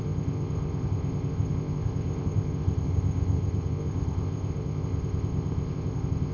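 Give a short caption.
Turboprop airliner cabin noise: the propellers and engines make a loud, steady drone with a strong low hum.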